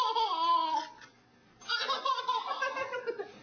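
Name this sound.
baby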